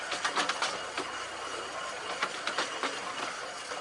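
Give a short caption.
15-inch gauge railway carriage running along the track, heard from an open window.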